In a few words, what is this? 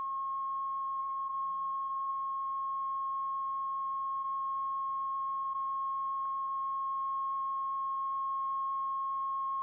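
test tone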